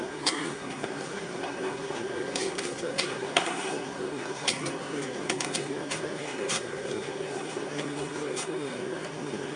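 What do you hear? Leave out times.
Steel paddle spatula scraping frozen sticky rice ice cream off a steel cold plate and pushing it into rolls, with scattered clicks and taps of the blade on the metal. Under it runs a steady hum from the ice roll machine's cold plate.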